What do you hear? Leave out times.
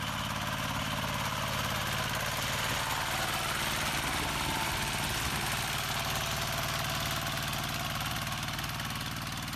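Kubota RT120 single-cylinder diesel engine on a two-wheel walking tractor, running steadily as it pulls a harrow through the field.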